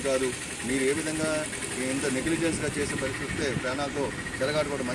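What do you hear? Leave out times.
A man talking into a handheld microphone over a steady vehicle engine running in the background.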